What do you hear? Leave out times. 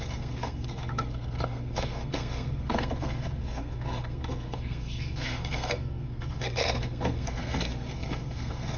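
Light rustling and scattered soft plastic taps and clicks as foam filter pads are handled and pressed into the black plastic tray of a Tetra pond submersible flat box filter, over a steady low hum.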